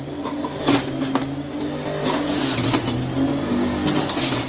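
Panasonic electric juicer running with a steady motor hum as carrot and orange pieces are pressed down its feed chute, with a few short knocks from the pieces and the pusher.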